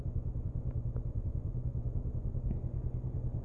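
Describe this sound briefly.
Honda CB500F's parallel-twin engine running steadily with an even low throb and no revving.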